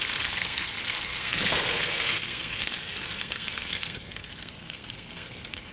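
Mashed-potato pancakes sizzling in hot oil in a frying pan, a steady frying hiss that swells about one and a half seconds in and grows quieter for the last second and a half.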